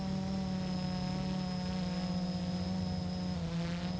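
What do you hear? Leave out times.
FPV drone's electric motors and propellers buzzing, heard close up through its onboard camera, the pitch rising and falling with the throttle.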